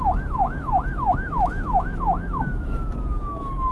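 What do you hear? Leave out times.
Police-style siren.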